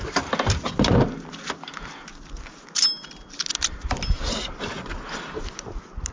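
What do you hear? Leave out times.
Irregular knocks, clanks and rattles of climbing an aluminium ladder onto a metal roof and handling fibre drop cable and its hardware at a steel service mast, with the worker's breathing close to the microphone.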